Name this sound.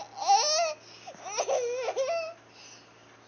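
child laughing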